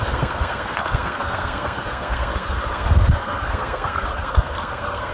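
Small stream running and trickling steadily, under irregular low rumbles, the loudest about halfway through, with a few faint clicks.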